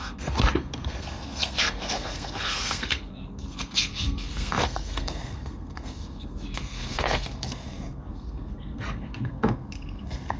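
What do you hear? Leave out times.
Pages of a paperback textbook being leafed through and handled: irregular rustles and flicks of paper, with short gaps between them.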